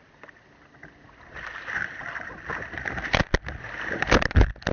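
Water thrown by a kayak paddle splashing over the camera. A rushing spatter builds about one and a half seconds in, then turns into a run of loud, sharp slaps of water hitting the camera, the heaviest near the end.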